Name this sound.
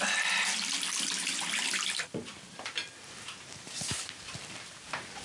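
water tap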